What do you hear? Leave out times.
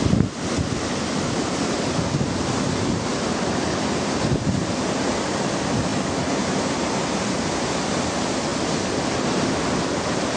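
Hurricane-force wind gusting through trees, with rain, and the wind buffeting the microphone. It is a steady, loud rush with a few brief lulls.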